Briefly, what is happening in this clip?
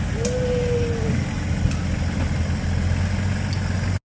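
Engines of modified Nissan Patrol off-road 4x4s running at low revs as they crawl over rutted dirt in a trial.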